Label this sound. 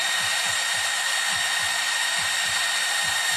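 cooling fan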